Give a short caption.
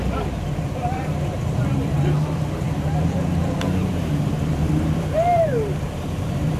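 Jeep Wrangler's engine running steadily.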